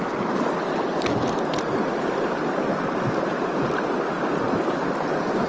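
Shallow, rocky river running over riffles: a steady rush of flowing water.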